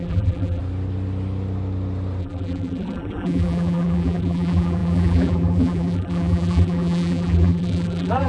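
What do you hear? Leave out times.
Jet ski engine running steadily at cruising speed.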